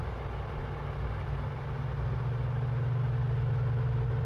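Steady low mechanical hum, unchanging throughout, with no distinct sounds standing out.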